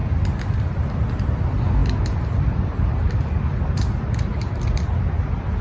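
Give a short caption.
Steady low background rumble with a few faint ticks.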